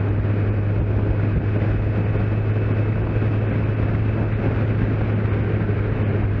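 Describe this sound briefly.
Kawasaki Z750S inline-four engine running steadily at cruising speed, with wind rushing over the onboard microphone.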